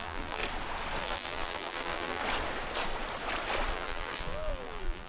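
Footsteps crunching over beach pebbles, with small waves washing onto the stony shore. A short falling tone sounds near the end.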